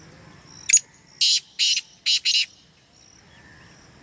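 Black francolin calling: one short loud note about a second in, then a rhythmic run of four loud notes, the last two close together. Faint high chirps repeat in the background before and after the call.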